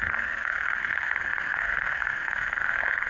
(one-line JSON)
{"title": "Utena, Lithuania, lake underwater", "date": "2018-07-22 18:30:00", "description": "underwater listening in city's lake", "latitude": "55.51", "longitude": "25.60", "altitude": "105", "timezone": "Europe/Vilnius"}